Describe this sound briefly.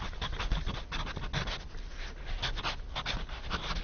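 Pen nib scratching across paper in quick, irregular strokes as a drawing is sketched.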